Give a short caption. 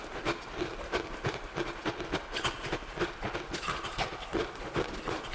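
Crushed green ice being crunched and chewed in the mouth: a rapid, uneven run of crisp crunches and crackles.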